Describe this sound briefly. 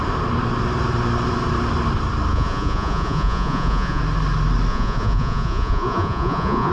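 Jet ski engine running hard at speed, its pitch rising and falling again and again as the throttle works across a boat's wake. Water spray and wind rush over it throughout.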